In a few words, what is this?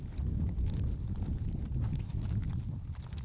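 wind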